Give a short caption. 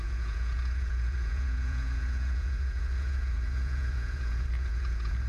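Snowmobile engine running under way on a trail.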